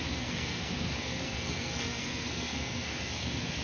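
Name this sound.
jet engine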